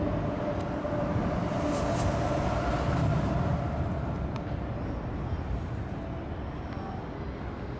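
A steady vehicle rumble with a faint hum in it, swelling to its loudest about two and a half seconds in and then slowly fading.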